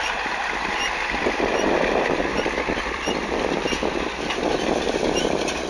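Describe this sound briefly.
DT-75ML crawler tractor's diesel running as it tows a hitch of SZ-3.6 grain drills past, with the drills' metal parts and drag chain rattling as they roll over the soil.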